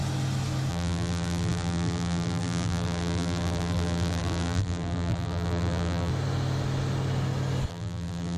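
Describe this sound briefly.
Combine harvester running while harvesting corn: a loud, steady engine drone with a deep hum.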